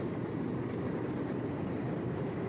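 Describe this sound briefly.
A car driving through a flooded street, heard from inside the cabin: a steady low rush of engine, tyres and water sloshing under the car.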